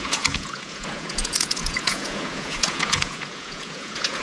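Shallow creek water running faintly, with a few sharp clicks, the two loudest about half a second in and about three seconds in.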